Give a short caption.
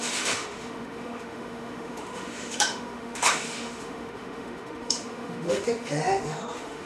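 A pizza cutter and spatula scraping and clinking against a metal sheet pan in short, irregular bursts as tortilla pizza slices are cut and lifted off. A faint steady hum runs underneath.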